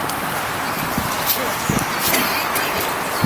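Outdoor crowd ambience: a steady low hiss, with a few footsteps on paving and faint shuffling near the end.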